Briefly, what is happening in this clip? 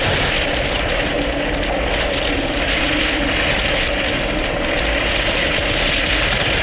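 Steady wind rumble on the microphone and the drone of bicycle tyres rolling over packed snow and ice on a fast downhill ride, with a constant hum running underneath.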